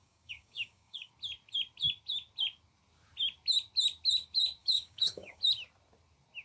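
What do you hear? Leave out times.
Ducklings peeping.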